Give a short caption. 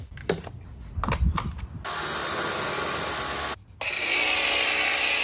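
Pressure washer spraying the motorcycle: a few short clipped bursts.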